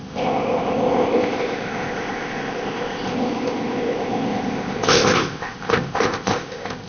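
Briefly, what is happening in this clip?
Fidget spinners clicking against each other as they are handled and stacked.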